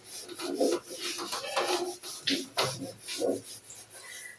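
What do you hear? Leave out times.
Whiteboard duster wiping a whiteboard clean: faint, quick, uneven rubbing strokes.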